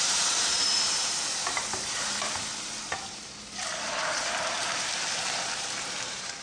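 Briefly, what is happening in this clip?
Hot garlic and ground coriander fried in oil and ghee (the molokhia 'tasha') sizzling as it is poured into the pot of molokhia, in two long bursts.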